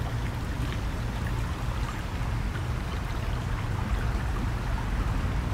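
Shallow rocky creek trickling over stones: a soft, steady rush of running water.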